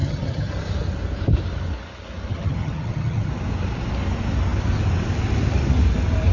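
A car's low engine rumble as it drives past, growing louder through the second half, with one sharp knock just under one and a half seconds in.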